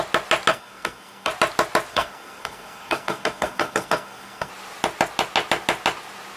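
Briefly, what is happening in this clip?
Pencil eraser tapping ink dots onto paper.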